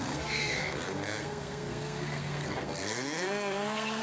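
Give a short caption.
Drag-racing cars running at full throttle, engine pitch climbing through the gears and dropping at each shift, repeated several times.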